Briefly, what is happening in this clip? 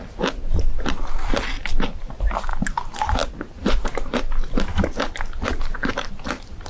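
Close-miked biting and chewing of fresh strawberries coated in chocolate whipped cream: a dense run of wet mouth clicks and squelches, with a few louder bites.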